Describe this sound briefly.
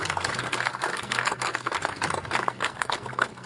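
Applause: a small crowd clapping steadily, many hands overlapping.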